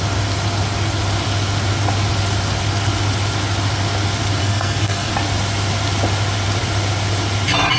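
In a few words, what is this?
frying pan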